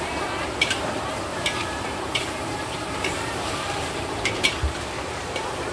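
A long metal spatula scraping and clanking against a large metal wok every second or so, as a big batch of shredded cabbage, carrot and minced pork is stir-fried over a steady sizzle.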